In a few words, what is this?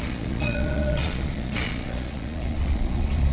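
tram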